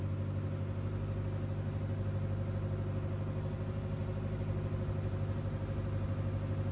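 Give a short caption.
A river boat's engine runs with a steady low drone.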